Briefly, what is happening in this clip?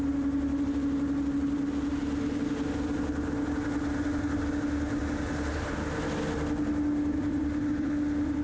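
Ultralight gyroplane in flight: its engine and propeller drone steadily.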